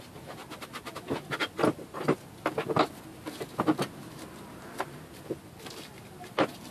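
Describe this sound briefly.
Side cutters snipping off surplus strands of a cable's shield wire.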